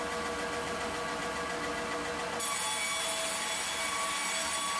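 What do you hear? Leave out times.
Stenner ST100R resaw band saw running steadily with a board being ripped through its power feed, a mix of steady tones.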